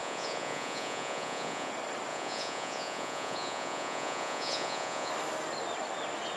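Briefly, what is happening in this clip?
Outdoor ambience: a steady wash of background noise under a constant high insect whine, with many short bird chirps scattered through.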